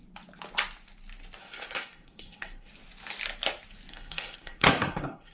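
A small plastic parts bag crinkling and rustling as it is handled and opened and small steel drive shafts are taken out, with a louder rustle about four and a half seconds in.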